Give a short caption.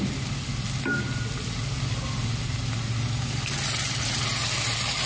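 Diced onion, capsicum and carrot sizzling in oil and soy sauce in a kadhai, with a few sharp knocks of a stirring utensil against the pan.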